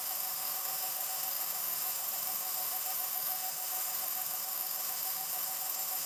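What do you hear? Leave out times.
Film projector running: a steady mechanical whir with constant high whining tones over it, unchanging throughout.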